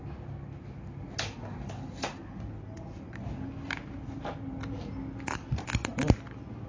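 Sharp clicks and rattles of handling, as alligator clip leads are fitted onto the plastic battery mount of a Makita cordless rotary hammer. A cluster of quick clicks comes near the end, over a steady low hum.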